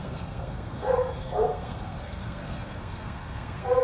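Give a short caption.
Dog barking.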